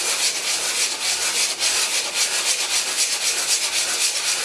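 A piece of walnut rubbed by hand across coarse sandpaper stuck to a flat board in figure-of-eight strokes: a steady scratchy hiss that stops abruptly near the end. The wood's face is being sanded flat.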